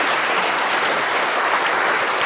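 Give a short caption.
Audience applause: a roomful of people clapping steadily.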